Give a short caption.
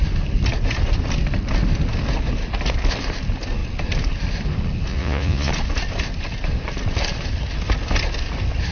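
Mountain bike ridden fast down a dirt woodland trail, heard from a camera on the rider: a steady low wind rumble on the microphone, with tyre noise on dirt and constant rattling clicks and clatter from the bike over bumps.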